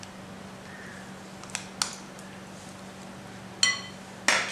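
A spoon knocking lightly against a glass mixing bowl, with a short ringing clink a little before the end and a brief louder scrape just after it, over a steady low hum.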